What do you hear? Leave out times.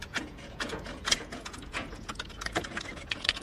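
Steel chain clinking and rattling against the lorry's steel side rack and its lever chain binder as it is handled by hand.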